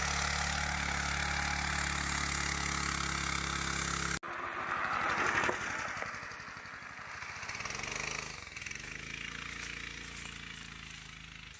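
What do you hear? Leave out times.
Go-kart's DuroMax 440cc single-cylinder engine idling.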